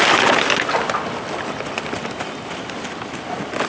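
A hand patting and brushing over loose potting soil, a short rustling scrape in the first half-second and a light click just before the one-second mark, then only a low background with a couple of faint taps near the end.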